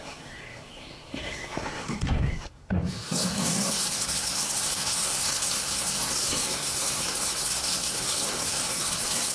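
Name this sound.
water tap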